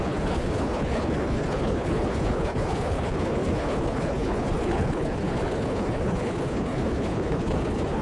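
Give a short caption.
Steady wind rush and engine and road noise of a maxi-scooter riding at speed, heard from the rider's position.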